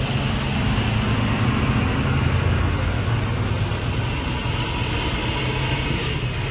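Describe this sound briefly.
Diesel engines of semi tractor-trailers running as the trucks drive slowly past one after another, with a steady low rumble and a faint whistle that glides up and down in pitch.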